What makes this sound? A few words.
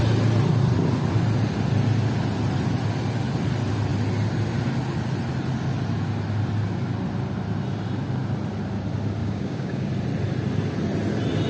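traffic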